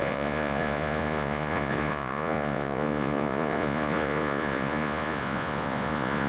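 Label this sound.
helicopter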